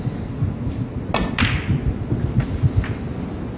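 Snooker cue tip striking the cue ball, then about a quarter second later a louder click as the cue ball strikes the blue, followed by a couple of faint ticks from the balls.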